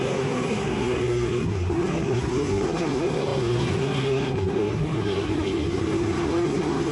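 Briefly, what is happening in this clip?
Demolition derby trucks' engines running hard at high revs: a loud, steady drone whose pitch dips briefly a few times as the throttle is lifted and reopened.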